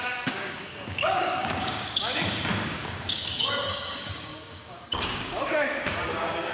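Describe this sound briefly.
Indoor basketball game on a hardwood gym floor: sneakers squeaking, the ball bouncing, and players calling out, all echoing in the hall.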